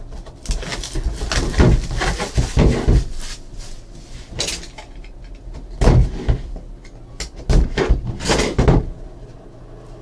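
A shrink-wrapped cardboard box of trading cards being unwrapped by hand: plastic wrap crinkling, a box cutter slitting it, and several sharp knocks as the box is handled and set down on the table.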